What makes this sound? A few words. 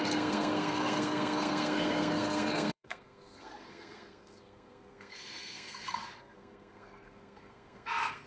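machine hum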